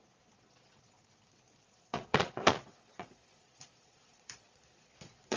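Baking dish set down on a glass-top electric stove: three sharp clacks close together, then a few lighter taps. A louder rattling clatter lasting about a second follows near the end, from the oven being closed up.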